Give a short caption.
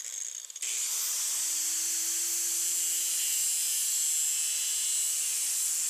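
Handheld electric angle grinder with an abrasive disc running at full speed on a PVC pipe elbow: a steady high whine with a hissing grind.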